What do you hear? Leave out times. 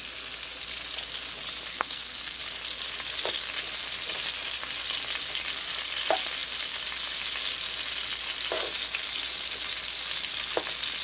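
Italian sausages with sliced peppers and onions sizzling in a frying pan: a steady high hiss of hot fat. Scattered clicks and a couple of duller knocks come from metal tongs against the pan as the sausages are turned.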